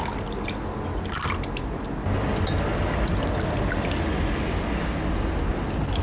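Milk and cream poured into egg yolks in a glass bowl, with a sharp clink about a second in. Then, from about two seconds in, a wire whisk beats the egg tart filling in the glass bowl: a steady swishing with light ticks of wire against glass.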